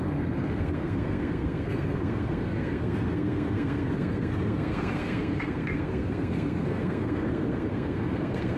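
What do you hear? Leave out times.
Steady rush of ocean surf breaking on a reef, mixed with low rumbling wind buffeting the phone's microphone.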